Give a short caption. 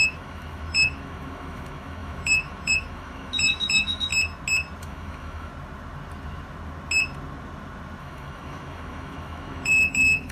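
Portable insulin cooler's control panel beeping as its buttons are pressed: about fifteen short, high beeps at irregular intervals.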